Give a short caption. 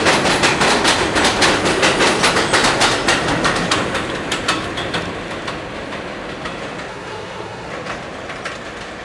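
R46 subway train accelerating out of an elevated station.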